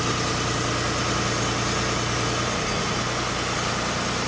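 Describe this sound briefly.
1975 Ford 550 backhoe's diesel engine running steadily as its front loader hydraulics are worked.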